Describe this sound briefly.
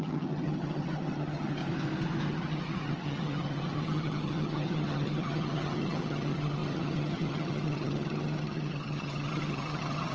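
Miniature ride-on locomotive running along a garden railway track with a steady engine rumble.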